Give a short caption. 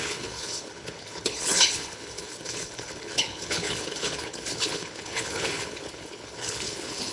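Spatula stirring and scraping thick, bubbling milk around a steel pot, with a steady sizzle and irregular sharper scrapes against the metal. The milk has reduced almost to khoa for palkova and is stirred without stopping so it does not scorch on the bottom.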